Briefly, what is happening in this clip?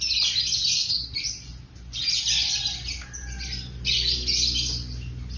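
Birds chirping.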